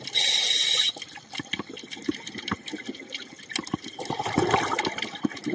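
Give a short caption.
Scuba diver breathing through a regulator underwater.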